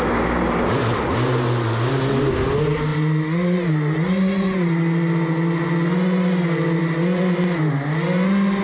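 FPV racing quadcopter's brushless motors and propellers, heard from a camera on the drone: a loud whine that spins up from the ground about half a second in, then keeps rising and dipping in pitch as the throttle changes in low, fast flight, with a steep rising whine near the end.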